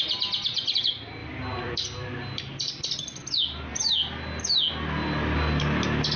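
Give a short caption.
Long-tailed shrike (cendet Madura) singing.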